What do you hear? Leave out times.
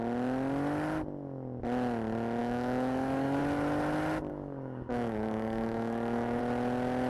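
An Alfa Romeo Spider's 3-litre 24-valve Busso V6 accelerating hard through three gears, its note rising with a short break at each upshift and each pull longer than the last.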